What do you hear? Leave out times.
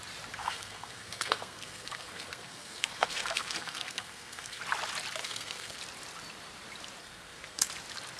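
Water splashing as a hooked trout thrashes at the surface and is scooped into a landing net.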